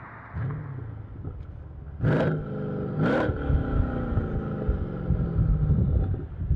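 Mercedes-AMG S63 (W222) twin-turbo V8 through an MEC Design valved exhaust in its normal setting: engine sound fading at first, then two sharp throttle blips about a second apart, the revs rising and falling back to a steady idle.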